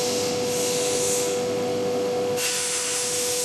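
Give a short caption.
Fiber laser bevel tube cutting machine at work: a steady hiss of the cutting head's gas jet that breaks off briefly a few times between cuts, over a steady machine hum.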